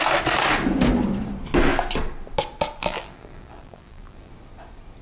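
A metal spoon scraping and clinking in a plastic dairy tub while thick dairy is scooped out, with one sharp knock about one and a half seconds in and a few lighter clicks after it, then little sound.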